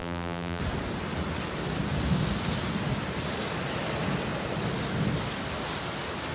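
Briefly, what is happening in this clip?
Heavy rain falling steadily, with thunder rumbling several times.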